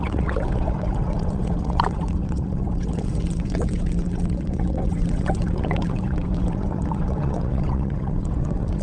Kos, Greece, amongst the stones